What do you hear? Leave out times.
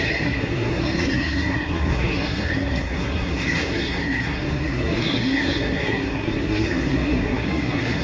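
Norfolk Southern intermodal freight train rolling past, its container-laden well cars clattering steadily on the rails with recurring steel wheel squeal.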